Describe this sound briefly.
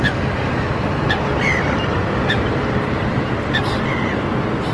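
Steady low vehicle rumble.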